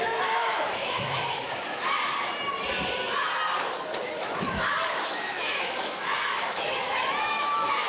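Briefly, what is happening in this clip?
A basketball bouncing on a hardwood court with a few dull thuds, under the shouts and chatter of players and spectators.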